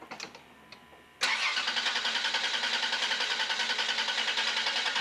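Chrysler 3.3-litre V6 being cranked on its starter, coming in suddenly about one and a half seconds in with a fast, even pulsing beat that keeps the same pace. It is a hard-starting engine that the owner says doesn't start very well.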